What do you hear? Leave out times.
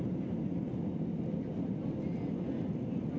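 Steady low cabin noise inside an Airbus A320-232 climbing after takeoff: the drone of its IAE V2500 turbofan engines mixed with air rushing past the fuselage, even in level throughout.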